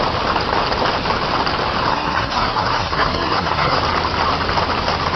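A flock of wild turkeys pecking scattered corn off a driveway: a faint, dense crackle of many small pecks.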